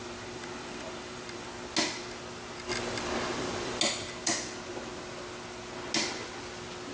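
Four sharp clicks over a faint steady hum. Two of the clicks come close together in the middle, and each one dies away quickly.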